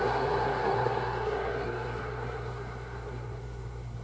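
A long, slow exhale through the nose as part of a yogic three-part breath, a soft hiss that fades away over about two and a half seconds, with a steady low hum beneath.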